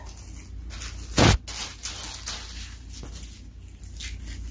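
Small plastic zip bags of rhinestone drills crinkling and the drills rattling softly as they are picked up and sorted by hand. There is one brief, sharp, louder clack about one and a half seconds in.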